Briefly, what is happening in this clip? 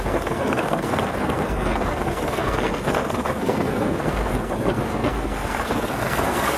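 Light helicopter hovering low, its rotor and turbine running steadily, with heavy wind noise buffeting the microphone.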